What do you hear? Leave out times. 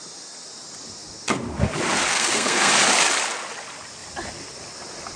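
A person jumping from a boat's upper deck into the sea.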